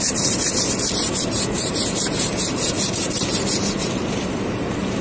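Rapid scratchy rubbing close to the microphone, several even strokes a second, that stops about four seconds in; a steady low hum runs under it.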